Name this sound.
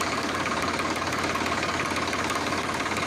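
tractor engine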